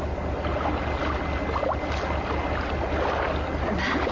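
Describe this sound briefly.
Boat engine running, a steady low drone, with a few faint knocks over it.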